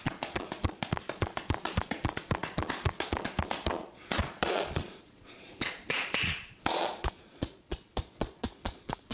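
Hands tapping and slapping a man's head in a fast percussive head massage, about five sharp taps a second starting just after the beginning, with a few brief rubbing rustles in the middle.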